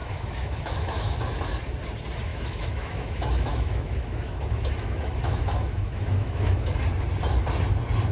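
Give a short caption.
Double-stack container freight train rolling past at close range: a steady low rumble of steel wheels on rail, with recurring clacks as the wheel sets pass over the rail joints.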